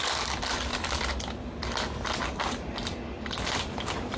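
Crinkly plastic snack bag being torn open and handled, a quick run of crackles that is densest in the first second, then sparser rustling as the bag is held open.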